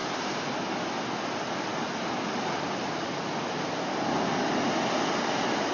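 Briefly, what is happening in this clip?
Heavy ocean surf surging and churning through a narrow rock chasm under a sea arch.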